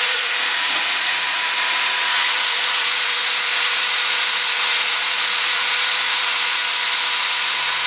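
Electric drill running at a steady speed, its bit grinding into the shattered glass screen of a metal-bodied smartphone. The motor winds down right at the end.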